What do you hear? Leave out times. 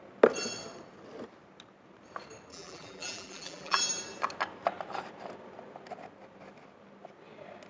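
Scattered clinks and knocks of metal parts being handled.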